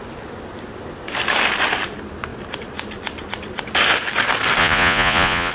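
A plastic courier mailer bag rustling and crinkling as it is handled, in two bursts: a short one about a second in and a longer one from about four seconds in, with scattered light clicks and taps between them.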